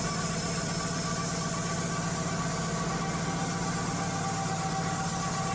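Wood-Mizer LT35 bandsaw sawmill running steadily while its band blade resaws a kiln-dried red oak board. The blade is dull and running smoking hot in the cut.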